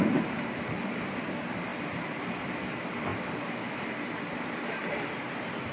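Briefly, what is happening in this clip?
Distant fireworks going off.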